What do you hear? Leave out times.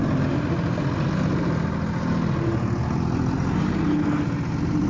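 Single-drum road roller's engine running steadily as the machine drives over bare soil to compact it, its pitch wavering a little as it moves and turns.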